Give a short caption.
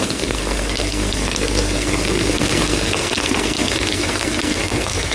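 H0-scale model train wheels clicking and rattling over the rail joints and points as a model diesel locomotive and its string of tank wagons roll past.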